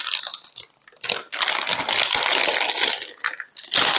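Hands tearing a rotisserie chicken apart, pulling meat and skin off the bone: a dense run of small crackles and tears, with a short pause about a second in.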